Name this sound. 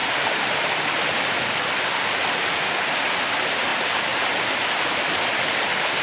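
waterfall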